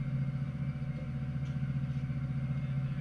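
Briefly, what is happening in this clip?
Steady low drone of the fishing party boat's engine running.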